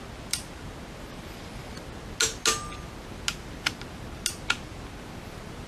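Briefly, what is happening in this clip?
Click-type torque wrench breaking on the three cam gear bolts, one sharp double click per bolt.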